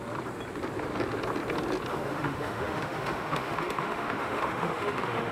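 Gauge 3 model train running past on the track, its wheels making a rapid, irregular clatter of small ticks on the rails.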